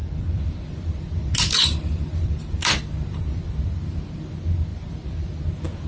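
A few light, sharp clicks from handling a polymer clay tissue blade and clay on a cutting mat: a quick pair about a second in, then one more about a second later. A low steady hum runs underneath.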